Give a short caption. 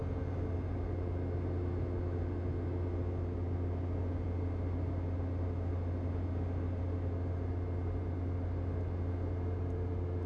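Steady in-flight cabin drone of a Boeing 717's rear-mounted Rolls-Royce BR715 turbofans, heard from a seat right beside the engines.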